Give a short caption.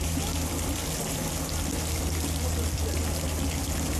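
Water from a hose spraying and spattering onto a wet emu and the muddy ground: a steady hiss of spray with scattered drip ticks, over a steady low hum.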